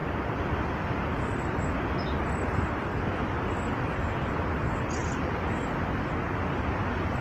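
Steady outdoor background noise with no distinct events, and a couple of faint, brief high chirps about one and a half and four and a half seconds in.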